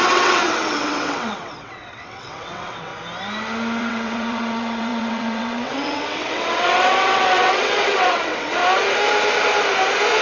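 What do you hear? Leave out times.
Four 70 mm eleven-blade electric ducted fans on an RC model jet airliner whining as the throttle is worked up and down during a run-up and taxi.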